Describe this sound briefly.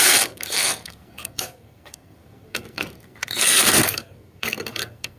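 Cordless drill-driver spinning in short bursts as it unscrews the terminal screws holding the wire lugs on an inverter welder's capacitor board. There are three main bursts, the last the longest.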